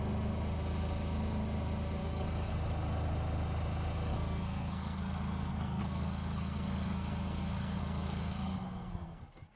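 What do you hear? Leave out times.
Bobcat 443 skid-steer loader's engine running steadily, heard from the operator's cab.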